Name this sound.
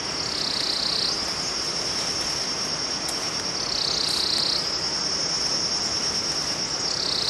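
insects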